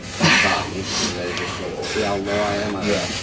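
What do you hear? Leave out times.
Men shouting and grunting with strain during an arm-wrestling pull, in no clear words.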